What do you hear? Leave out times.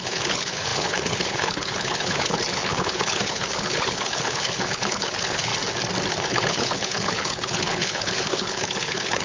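A child's bicycle ridden fast on asphalt: loud, steady rolling noise of the small tyre on the road, with rattling from the bike.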